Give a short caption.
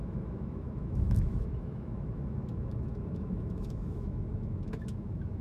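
Car cabin noise while driving: a steady low rumble of engine and tyres.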